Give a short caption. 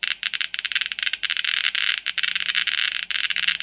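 Geiger counter clicking as its probe is held over the ash of a thorium gas mantle: a few scattered clicks.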